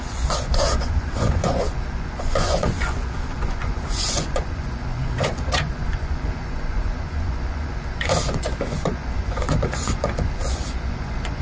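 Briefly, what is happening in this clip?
Scattered clicks and taps of a finger pressing the buttons and knob of a MAN truck's dashboard radio unit.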